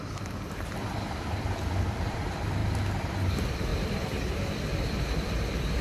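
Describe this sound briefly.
Steady low rumble of idling or passing motor vehicles with outdoor street noise.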